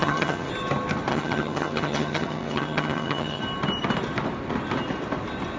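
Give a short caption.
Miniature ride-on train rolling along its track with a steady rumble, its wheels clicking irregularly over the rail joints.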